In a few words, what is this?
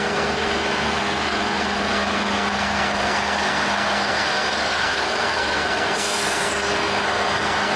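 locomotive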